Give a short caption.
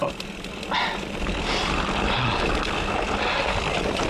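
Mountain bike descending a steep dirt singletrack at speed: wind rushing over the helmet-camera microphone grows louder as the bike picks up speed, with scattered knocks and rattles from the bike over bumps.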